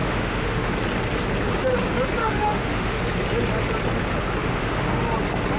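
Maruti Suzuki Baleno's engine running at low revs as the car crawls over rocks through a shallow stream, with a steady rush of stream water. Faint voices come through briefly about one and a half seconds in.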